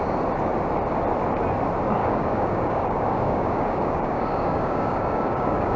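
Low, steady rushing of a flowing river's current, even and unbroken, with no distinct events.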